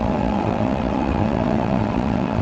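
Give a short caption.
Odakyu 3000 series electric train with fully enclosed traction motors, heard from inside the car while running at steady speed: an even rumble of wheels on rails with a steady hum.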